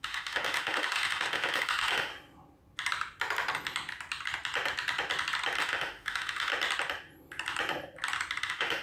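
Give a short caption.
Fast touch-typing on a mechanical keyboard.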